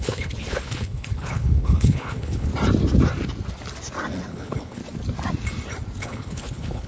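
Two pit bull–type dogs growling as they tug on a toy held in a person's hand, loudest about two and three seconds in.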